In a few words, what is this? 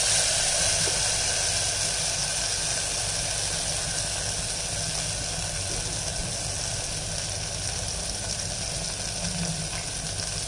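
sizzling liquid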